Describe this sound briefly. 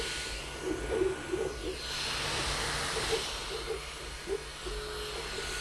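Creality Ender-2 Pro 3D printer running a print, heard close up: a steady whir and hiss from its cooling fans, with ever so slight stepper motor tones that change pitch in quick short steps as the print head travels fast.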